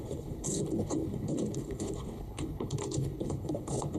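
Light, irregular clicks and taps of a metal 8 mm hex socket tool being seated on a cap bolt of a Honda B18C4 distributor, with the distributor being handled on the bench.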